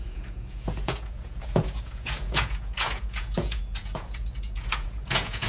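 A door being handled and footsteps in a small room: a run of irregular knocks and clicks from about half a second in until near the end, over a steady low hum.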